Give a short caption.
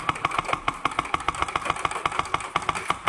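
Airsoft guns firing in rapid, sustained strings.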